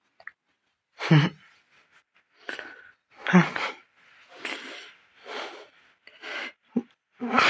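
A series of short, breathy sounds, like breaths or sighs, about one a second, a couple of them with a slight voiced edge.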